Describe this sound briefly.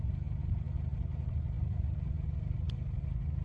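A car's engine running low while its tyre rolls over items on asphalt, crushing plastic toothpaste tubes and a foil-wrapped chocolate bar with crackling, crunching and a few sharp cracks.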